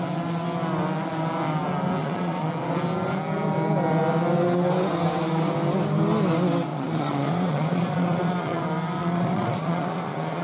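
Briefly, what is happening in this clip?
Several two-stroke 125 cc underbone racing motorcycles revving hard, their engine notes overlapping as they rise and fall through acceleration and passes.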